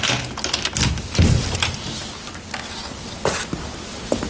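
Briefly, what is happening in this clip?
A door being handled.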